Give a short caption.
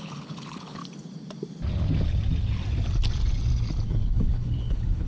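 Water lapping and trickling against a small wooden boat's hull, with scattered light clicks.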